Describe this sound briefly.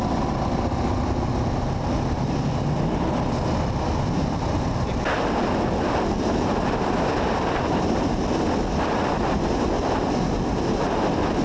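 Quad bike engine running steadily at road speed.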